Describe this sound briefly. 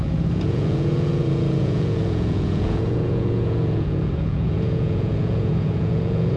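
Aprilia Tuono V4 Factory's V4 engine running under way, picked up by a camera mounted on the bike, at fairly steady revs over constant wind and road noise.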